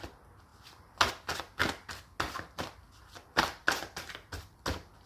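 A deck of tarot cards being shuffled by hand, the cards slapping against each other in short, irregular clicks, about a dozen of them.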